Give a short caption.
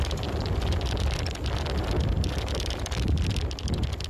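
Wind buffeting a handheld phone's microphone while riding a bicycle.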